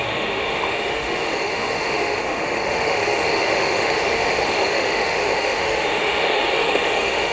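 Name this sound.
shortwave radio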